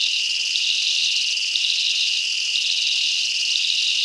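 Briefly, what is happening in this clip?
Insects trilling steadily, a high shrill chorus with a regular pulsing beat over a continuous tone.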